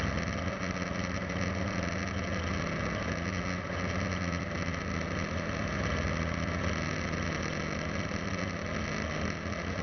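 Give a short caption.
Blade 350 QX3 quadcopter's brushless motors and propellers, heard close from the camera on the drone: spinning steadily on the pad.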